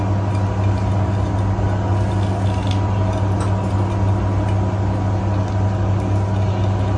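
A steady low hum throughout, with faint scattered ticks and rustles from budgerigars bathing in wet leaves in a glass dish.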